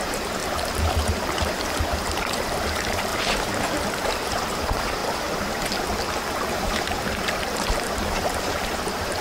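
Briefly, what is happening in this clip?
Shallow stream running over rocks, a steady faint rush of water, with a few light knocks and handling sounds scattered through it.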